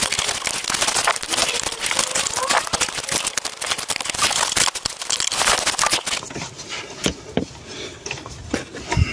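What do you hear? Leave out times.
Irregular crackling, scraping and clicking of a socket wrench and long extension being worked on bolts deep in an engine bay.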